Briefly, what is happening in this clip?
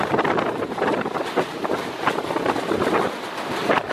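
Storm-force Föhn wind blasting across the microphone: a loud, continuous rushing roar that surges and eases irregularly with the gusts.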